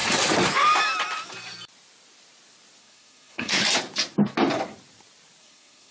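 A burst of clatter and thuds with a brief wavering high cry in it. After a dead-silent gap comes a second burst of several sharp knocks and bangs.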